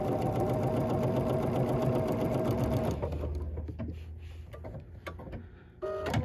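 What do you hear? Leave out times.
Computerized sewing machine stitching a seam through quilting cotton: it picks up speed to a fast, steady run with a faintly rising whine.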